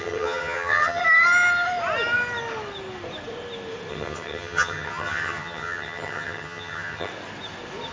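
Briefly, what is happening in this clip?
Two cats caterwauling in a standoff.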